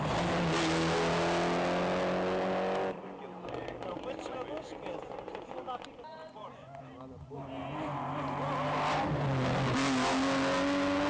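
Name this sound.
rally car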